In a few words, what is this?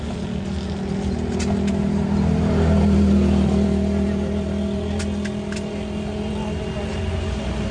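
vehicle engine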